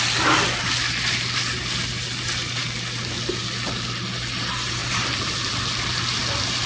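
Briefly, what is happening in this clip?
Meat and onions in red pepper sauce sizzling as they stir-fry in a nonstick frying pan, a steady frying hiss. Three brief clicks of the tongs against the pan come through the sizzle.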